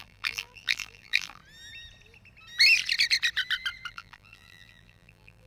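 Bald eagle calling: a few short, high notes, then about three seconds in a rapid run of high chattering notes lasting about a second and a half.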